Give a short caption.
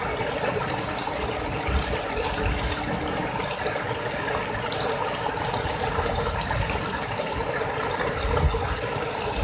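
Steady trickling and running of water in a small shallow stream, with a few low bumps.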